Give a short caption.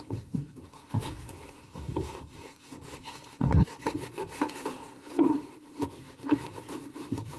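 Microfibre cloth rubbing and wiping against the metal housing around an air fryer's heating element, in many short scratchy strokes with small knocks.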